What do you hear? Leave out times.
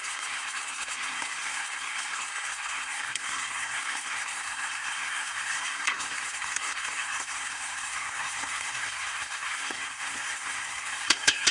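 Marinated chicken sizzling steadily in hot oil and sauce in a pot.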